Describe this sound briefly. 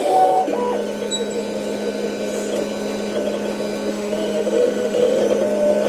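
TierTime X5 FDM 3D printer printing: its stepper motors drive the print head about in a busy, ever-shifting whir over a steady electric hum, with a few brief higher tones as the moves change.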